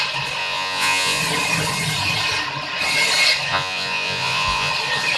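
Sawmill band saw running and ripping a long plank into a thin strip: a steady hiss over a faint whine, louder in the first half-second and again about three and a half seconds in.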